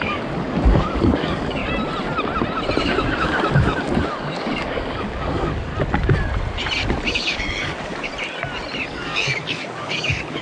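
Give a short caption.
A large flock of seabirds calling over the sea.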